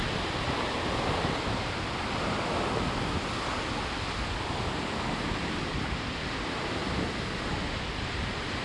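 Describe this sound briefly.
Ocean surf breaking and washing up a pebble beach in a steady rush that swells and eases, with wind buffeting the microphone.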